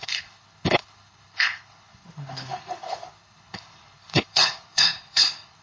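Egg tapped against the rim of a glass mixing bowl to crack it: a couple of single clicks, then three sharp taps in quick succession near the end.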